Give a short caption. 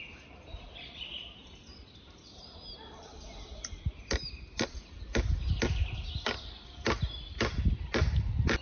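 Wood being chopped with an axe.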